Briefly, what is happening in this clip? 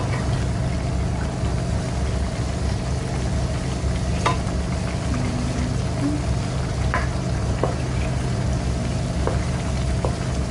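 Chicken adobo simmering in its soy sauce as the sauce reduces, stirred with a wooden spatula that knocks now and then against the pan.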